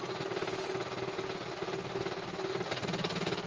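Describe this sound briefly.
CNY portable computerised embroidery machine stitching a test design: the needle rapidly punching while the hoop is stepped along, a steady fast mechanical chatter.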